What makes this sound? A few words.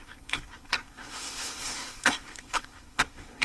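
concrete tamping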